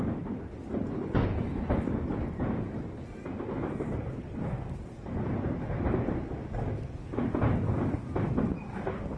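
Aerial firework shells bursting in quick succession: a continuous rolling boom, with several sharper cracks standing out.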